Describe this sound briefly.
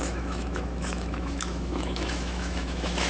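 A person biting and chewing food close to the microphone.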